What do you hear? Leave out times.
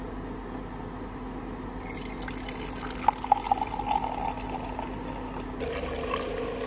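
A few sharp clicks and taps.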